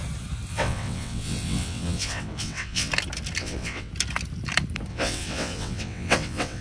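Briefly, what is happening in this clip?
Grilling over an open wood fire: irregular small crackles and clicks, with a steady low rumble underneath.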